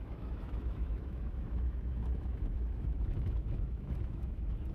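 Steady low rumble of a vehicle driving along a dirt road, heard from inside the cab.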